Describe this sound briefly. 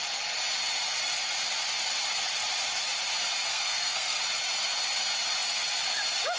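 Handheld hair dryer running steadily: a constant rushing of air with a thin high whine.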